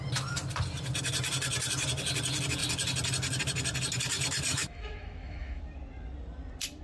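Hand file scraping rapidly back and forth over the edge of a small steel blade clamped in a bench vise, several strokes a second, stopping abruptly about four and a half seconds in. A single sharp click follows about two seconds later.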